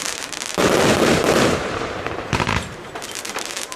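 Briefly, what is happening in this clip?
Aerial fireworks going off.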